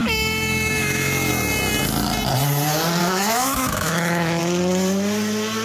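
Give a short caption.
Toyota GR Yaris Rally1 rally car's engine at full attack.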